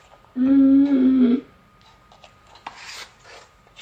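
A voice holds one steady note for about a second. Faint rubbing and light clicks follow as a small plastic jar of acrylic powder is handled and set down.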